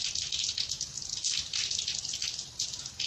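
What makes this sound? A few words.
rooster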